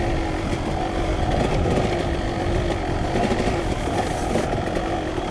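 Kawasaki KX250 dirt bike engine idling steadily while the bike stands still.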